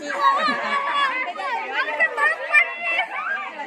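Several children's voices talking and calling over one another, a steady overlapping chatter with no single clear speaker.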